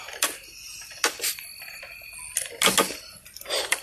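Wood fire crackling, with about four sharp pops spread across a few seconds, the loudest a little before the end.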